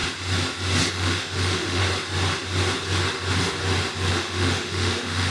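A low machine hum pulsing evenly about three times a second, over a faint hiss.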